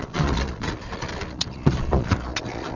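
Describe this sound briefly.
Irregular clicks, knocks and low thumps on an aluminum jon boat's hull and floor as a caught fish and fishing gear are handled aboard.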